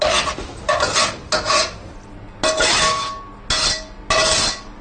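Metal spatula scraping and knocking against a wok in about six short strokes, each leaving a brief metallic ring, as stir-fried egg and tomato is scraped out of the pan.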